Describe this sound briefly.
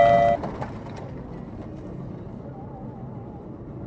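A car collision heard from inside a dashcam car.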